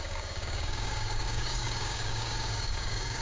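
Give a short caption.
Sport motorcycle's engine running at low speed on a rough dirt track, over a steady low rumble of wind and road on the microphone.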